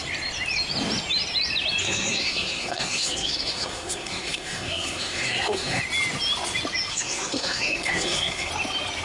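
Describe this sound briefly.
Outdoor ambience of many small birds chirping and calling throughout, with a few lower whistled calls that fall in pitch and scattered soft knocks.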